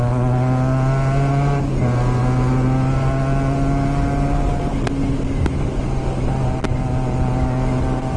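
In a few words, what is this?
motorcycle exhaust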